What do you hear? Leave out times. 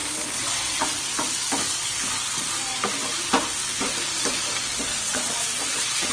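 Chopped tomatoes, peanuts, garlic and dried red chillies sizzling in hot oil in a frying pan while a wooden spatula stirs them, scraping and knocking against the pan at irregular moments.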